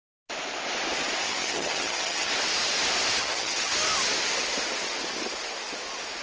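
Sea surf washing and breaking over shoreline rocks: a loud, steady rush of waves that starts abruptly just under half a second in.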